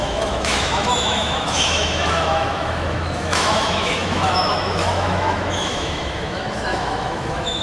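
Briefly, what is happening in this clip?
Badminton play on a hardwood gym floor.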